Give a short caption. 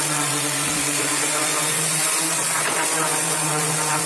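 Einhell random orbital sander running steadily with a buzzing hum as it sands pine boards.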